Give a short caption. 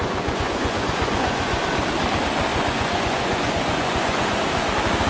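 Floodwater rushing and pouring across a road.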